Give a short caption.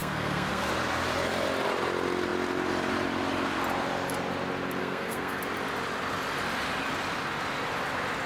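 Steady road traffic noise.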